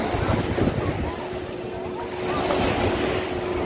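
Surf washing onto the beach with wind buffeting the microphone, and a faint steady engine hum from a watercraft through the middle.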